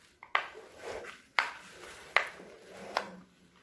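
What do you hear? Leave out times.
Silicone pop-it fidget toy's bubbles pressed one at a time by a finger, each giving a sharp little pop.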